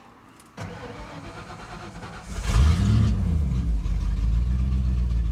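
A 1995 Ford F-150 4x4 engine being started. The starter cranks for about two seconds, the engine catches about two and a half seconds in with a brief rev that rises and falls, then settles into a steady idle. The truck has a broken exhaust.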